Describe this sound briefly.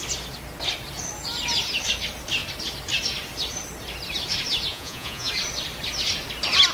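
Birds chirping in a continuous chatter of short, high notes.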